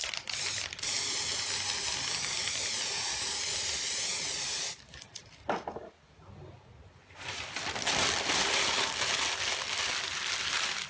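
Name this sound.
spray can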